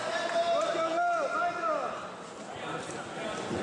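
A man's voice announcing over a public-address system in a large hall, with chatter behind it.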